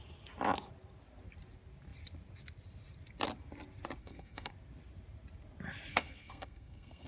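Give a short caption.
Tweezers clicking and scraping on a wooden tabletop as dry rue fruit capsules are broken open for their seeds, with scattered small clicks and a few brief rustles.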